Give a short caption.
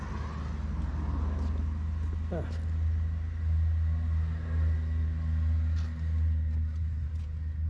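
Passing road vehicles.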